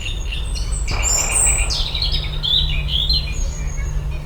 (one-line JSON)
{"title": "aleja Spacerowa, Siemianowice Śląskie - birds, kids, shots", "date": "2019-05-21 11:35:00", "description": "aleja Spacerowa, Siemianowice, playground at the leisure and nature park, kids playing, birds (robin, great read warbler) singing, heavy shooting from the nearby range.\n(Sony PCM D50, DPA4060)", "latitude": "50.32", "longitude": "19.03", "altitude": "276", "timezone": "GMT+1"}